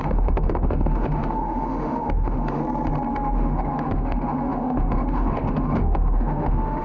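Wind and road rumble on the microphone of a camera mounted on a moving bicycle, with a steady hum underneath and scattered rattles and knocks from bumps.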